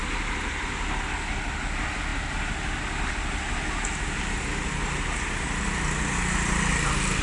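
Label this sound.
excavator engine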